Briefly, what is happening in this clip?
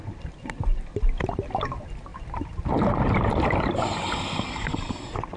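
Diver breathing through a regulator fed by a surface air compressor, heard underwater.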